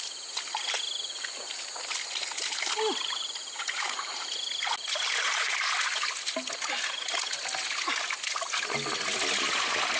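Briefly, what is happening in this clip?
Shallow water sloshing and trickling.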